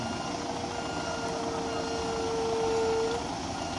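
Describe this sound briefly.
A heavy vehicle's reversing alarm beeping repeatedly over running diesel engines.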